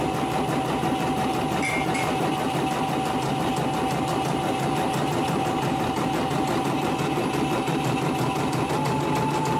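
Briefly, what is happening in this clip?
CNY computerized embroidery machine stitching a test design, needle running in a fast, even rhythm.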